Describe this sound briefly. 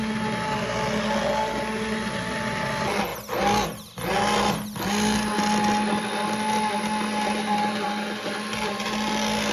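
Handheld immersion blender running in a pot of vegetable soup, puréeing the vegetables.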